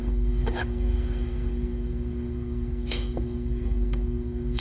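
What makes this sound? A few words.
lighter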